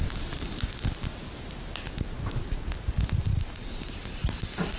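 A thin packaging wrapper being handled and opened by hand: scattered rustles and crinkles with small clicks, and a few soft knocks near the middle.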